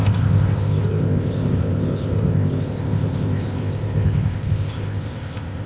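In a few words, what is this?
vehicle engine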